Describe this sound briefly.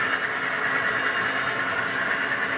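Diesel engine sounds from DCC sound decoders in OO gauge model locomotives, played through their small onboard speakers and running steadily throughout.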